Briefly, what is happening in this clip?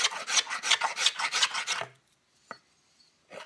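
Small boxwood luthier's finger plane cutting shavings from a wooden board in rapid short back-and-forth strokes, a quick scraping rasp. It comes in three bursts separated by pauses, and a sharp knock comes just before the first and the last burst.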